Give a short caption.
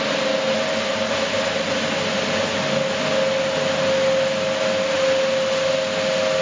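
Cleanvac BRS 260 B four-brush automatic carpet washing machine running.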